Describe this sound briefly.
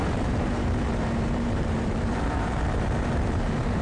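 Kawasaki Ninja 400 parallel-twin engine under way at cruising speed, heard from the rider's seat over heavy wind rumble.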